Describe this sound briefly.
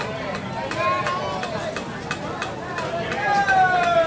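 Outdoor voices of softball players and onlookers calling across the field.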